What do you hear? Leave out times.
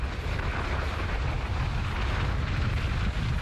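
Wind buffeting the on-bike camera's microphone as a loud, steady low rumble while an e-mountain bike rides down a snow-covered track.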